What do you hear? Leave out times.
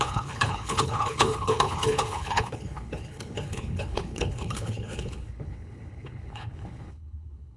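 Kitchen preparation sounds: a utensil stirring and scraping in a bowl in several bouts, with sharp clinks of metal against the dish.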